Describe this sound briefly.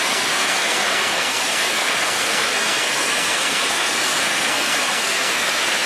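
F-35B's F135 turbofan and lift fan running at hover power: a loud, steady jet noise with a high whine.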